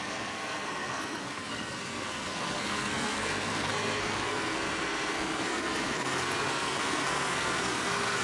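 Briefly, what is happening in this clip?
Heavy trucks and escort vehicles passing on a rain-wet road.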